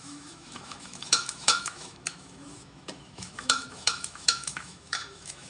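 Wooden rolling pin working a disc of stiff dough on a marble rolling board, with a soft rolling rub broken by a dozen or so irregular sharp clacks and knocks of wood against stone.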